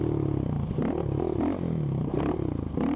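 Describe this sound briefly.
A 450cc sport quad's single-cylinder four-stroke engine, heard from on board, revving hard on a rough dirt track, its pitch rising and dropping again and again with throttle and gear changes. Clattering knocks come over the bumps.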